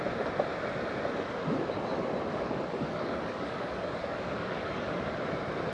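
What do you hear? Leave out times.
Steady wind rushing over the microphone while riding a motorcycle, with the hum of the bike and road underneath.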